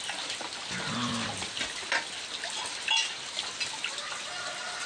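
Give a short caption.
Clinks and knocks of a knife and meat being handled in a metal cooking pot, with some dull thumps.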